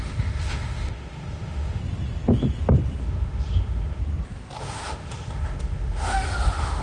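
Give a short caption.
Sparse sharp clinks and knocks of kitchenware being handled.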